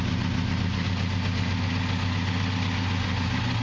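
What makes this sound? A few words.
car engine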